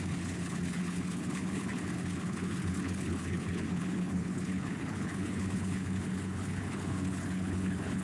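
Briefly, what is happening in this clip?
Kubota combine harvester's diesel engine running at a steady, even pitch while it cuts rice.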